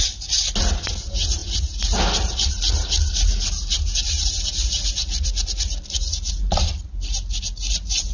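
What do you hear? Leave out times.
Fishing reel parts being scrubbed clean in kerosene in a plastic tub.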